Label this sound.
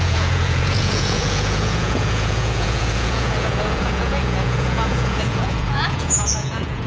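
vehicle interior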